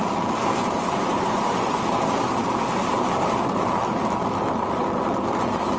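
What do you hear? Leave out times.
Steady rush of airflow over the microphone of a camera mounted on an RC sailplane in gliding flight.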